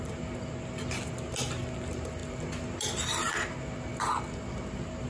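Steel ladle stirring kidney beans in a watery gravy in a metal kadai, clinking sharply against the pan about four times.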